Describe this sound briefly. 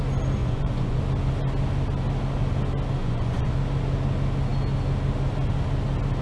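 Double-decker bus idling at a standstill, heard from inside: a steady low engine hum.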